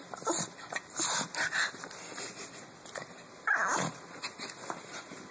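Small dog giving a few short barks in play, the loudest and sharpest about two thirds of the way through.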